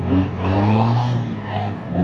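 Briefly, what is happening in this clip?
Heavy truck's diesel engine labouring under load while driving through deep mud. Its pitch rises and falls with the throttle.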